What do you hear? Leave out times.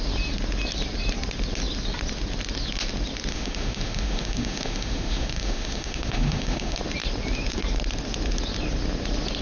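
Dry straw and stalks burning in an oven firebox, crackling with frequent sharp, irregular snaps and pops. Birds chirp faintly a few times in the background.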